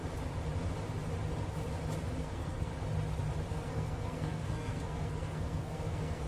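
Steady low rumbling noise with no breaks or distinct knocks.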